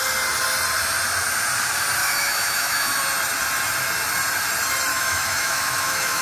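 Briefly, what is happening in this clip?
Bosch trim router working as the spindle of a CNC gantry router, running at full speed while it engraves letters into a wooden sheet. It makes a steady high-pitched whine whose pitch wavers slightly as the bit cuts.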